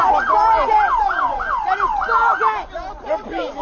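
Police car siren in yelp mode, a quick rising-and-falling wail repeating about three times a second, fading out near the end.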